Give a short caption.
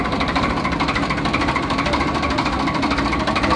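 Farmtrac 60 tractor's diesel engine idling steadily, with an even rapid firing rhythm.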